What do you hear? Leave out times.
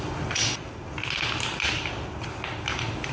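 Wooden toy blocks clacking against each other and on a hard tiled floor as they are picked up, shuffled and dropped: an irregular run of sharp knocks, some single, some in quick clusters.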